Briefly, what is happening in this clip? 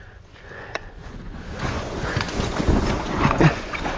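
Wind noise and rustling that build up as hunters sit up from their layout blinds.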